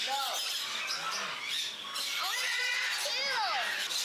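Parrots squawking: several short calls that rise and fall in pitch, the loudest a few arching squawks near the end.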